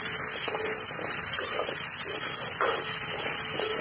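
Potato cubes frying in oil in a kadai, stirred with a metal spatula: a steady hiss of sizzling under scattered scrapes and clicks of the spatula against the pan.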